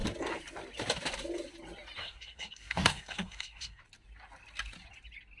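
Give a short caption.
Domestic fighting pigeons cooing.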